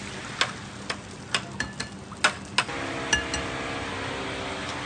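Eggs being cracked one after another on the rim of a porcelain bowl: a run of sharp taps, roughly two a second. A steady low hum comes in about halfway through.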